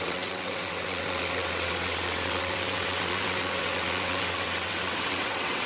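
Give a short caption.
Loram rail grinding train passing, its grinding stones running against the rails with a loud, steady, harsh grinding over a low engine hum.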